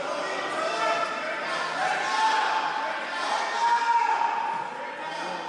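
Several voices shouting over one another, echoing in a gym hall, with the loudest shouts about two and a half and four seconds in.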